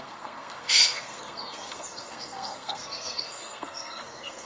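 Birds chirping in the background, many short high chirps through the second half, with a brief rustle of feathers about a second in as the bantam rooster's wing is handled.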